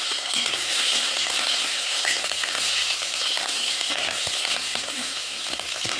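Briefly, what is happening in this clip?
Tempering spices and slit green chillies sizzling in hot mustard oil in a kadai, a steady hiss dotted with small crackles, while a metal spatula stirs and scrapes across the pan.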